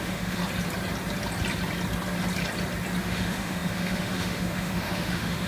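A running reef aquarium's water: a steady trickle with small drips and splashes, over a low steady hum.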